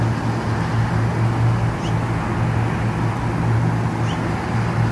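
Outdoor ambience under a storm sky: a steady low hum under a wash of noise. A faint, short, high chirp comes about every two seconds, likely a bird calling.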